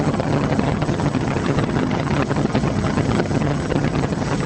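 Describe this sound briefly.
Multirotor drone's motors and propellers running steadily while hovering, heard close up from the camera mounted on it: a loud, even buzz with a steady low hum.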